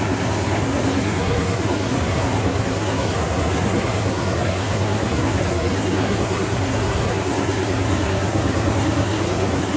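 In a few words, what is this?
vibrating table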